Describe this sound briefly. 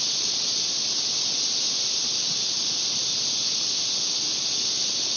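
A steady, high-pitched chorus of insects: a dense, unbroken drone that holds at one level.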